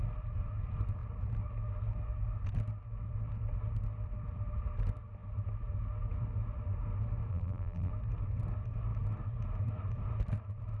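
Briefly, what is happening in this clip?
Wind buffeting and road rumble on a handlebar-mounted camera on a road bike moving at about 20–24 mph. A steady hum from the chain and tyres runs underneath, with scattered sharp clicks and rattles.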